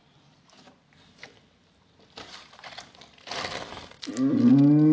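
Green slime with gelatin candy eyeballs squelching as it is squeezed between hands: irregular wet squishes starting about two seconds in. Near the end a loud low tone slides up in pitch and then holds steady.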